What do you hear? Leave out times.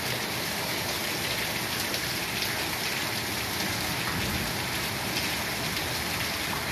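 Heavy rain falling steadily, a dense, even hiss of drops.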